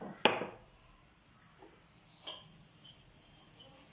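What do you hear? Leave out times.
A few separate knocks and clinks of kitchen utensils as a ladle is set down and a flat spatula picked up beside a pancake pan.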